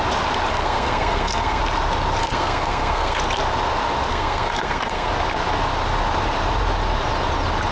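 Open-air ambience alongside an aluminium boat on a river: a steady low rumble of wind and moving water under a faint steady whine, with scattered small clicks and knocks, two sharper ones about four and a half seconds in.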